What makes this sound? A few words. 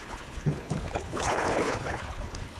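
kayak paddle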